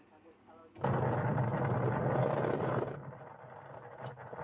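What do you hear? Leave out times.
Twin-tub washing machine's wash motor and pulsator drive running in repeated bursts of hum and mechanical noise that stop and start again as the wash cycle reverses. The pulsator turns weakly enough to be held by hand, which points to either a worn, wobbling gearbox or a worn drive belt.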